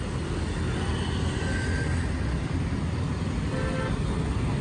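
Steady road traffic, cars and scooters running past with a low rumble, with short horn toots about two and four seconds in.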